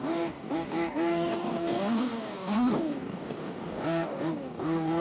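Losi MTXL 5th-scale RC truck's OBR G340 two-stroke gas engine, revved in quick throttle blips whose pitch climbs and drops again and again. It is held at high revs for about half a second near the middle and again near the end.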